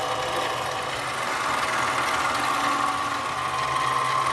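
Central Machinery 7x12 benchtop mini lathe running steadily, its motor hum and whine constant, while a drill in the tailstock chuck is fed into a spinning steel rod to bore it out.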